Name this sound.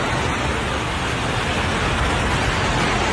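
rain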